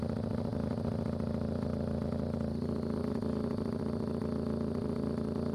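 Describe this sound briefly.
Motorcycle engine running steadily and loud, close to the microphone.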